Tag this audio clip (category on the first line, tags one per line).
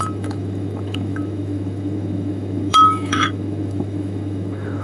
Sound effects > Human sounds and actions
food
soup
eating